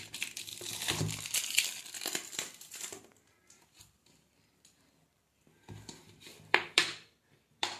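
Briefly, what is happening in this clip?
Clear plastic film being peeled and torn off the screw lid of a plastic pickle jar to unseal it, crinkling in long stretches.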